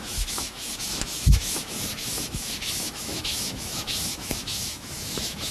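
Whiteboard eraser rubbing across a whiteboard in quick repeated back-and-forth strokes, a soft swishing hiss. A single dull thump about one and a half seconds in is the loudest sound.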